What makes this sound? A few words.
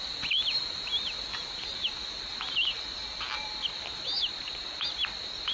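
bird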